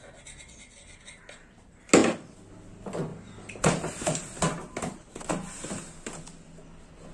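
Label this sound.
cloth wiping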